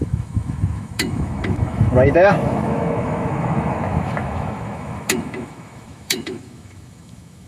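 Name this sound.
brake rotor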